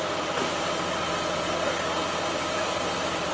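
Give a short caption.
Heavy truck engine running at a steady high idle: a constant drone with a hissing layer, typical of a fire engine's pump supplying a charged hose line.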